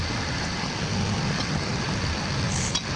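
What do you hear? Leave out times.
An engine running steadily at idle, with a few sharp metallic knocks from slag being chipped off fresh welds on a steel bracket.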